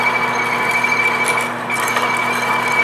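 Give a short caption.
Manual engine lathe running at about 275 RPM while a 1 3/16-inch high-speed steel Morse taper shank drill bores into 6061-T6 aluminum: a steady whine from the machine under the cutting noise.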